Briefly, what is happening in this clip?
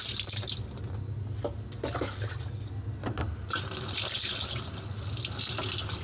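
A brush scrubbing thick, wet grime off the bottom of an LG top-loading washing machine's tub.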